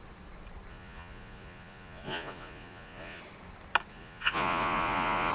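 An insect chirps in a steady, high, pulsing trill, with a few soft clicks as fingers pick fish meat off the bones in a metal pan. Near the end a sharp click is followed by a steady rushing hiss, which becomes the loudest sound.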